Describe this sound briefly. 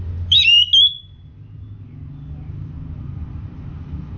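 Orange-headed thrush (anis merah) singing.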